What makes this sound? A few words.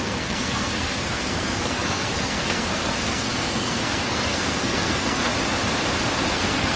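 rain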